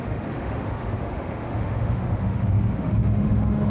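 A motor vehicle's engine running steadily as a low hum, growing louder about halfway through, with wind rumbling on the microphone.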